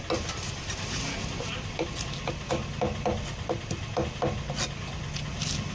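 Large fish-cutting knife chopping against a wooden block while an Indian mackerel is cut up: a quick, uneven run of about a dozen sharp knocks that stops about four and a half seconds in.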